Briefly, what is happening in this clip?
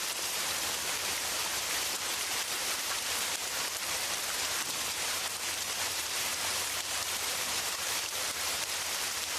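Steady heavy rain falling, a dense even hiss with no breaks or single drops standing out.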